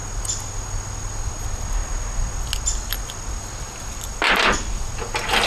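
Small metal hand tools clinking and clattering as they are handled and set down among other tools, with light clicks about three seconds in and a louder clatter about four and a half seconds in. A steady high cricket trill runs underneath.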